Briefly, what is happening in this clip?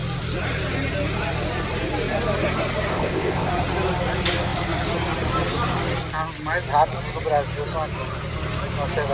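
An engine idling steadily with a low drone, under the chatter of people standing around.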